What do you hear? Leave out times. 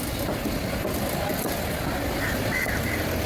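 A large knife chopping into a Spanish mackerel on a wooden board: about a dozen sharp, irregularly spaced knocks of the blade. Behind it is a steady low rumble of traffic or street noise.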